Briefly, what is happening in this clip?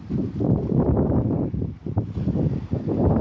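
Wind buffeting the microphone: a loud, gusty rumble that swells and dips.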